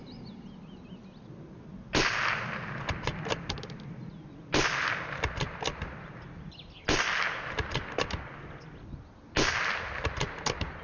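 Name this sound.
rifle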